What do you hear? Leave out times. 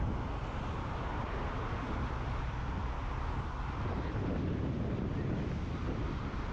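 Gale-force wind blowing hard across the microphone.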